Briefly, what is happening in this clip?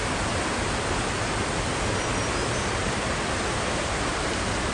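Rocky mountain creek rushing and cascading over boulders.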